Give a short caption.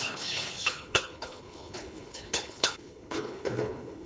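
Metal clanking and hammer blows on a steel frame.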